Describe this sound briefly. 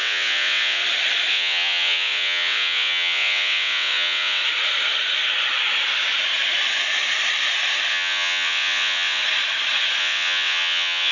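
Soybeans sliding down the sheet-metal chutes of a spiral seed separator as they are graded, a steady hissing rush of grain on metal.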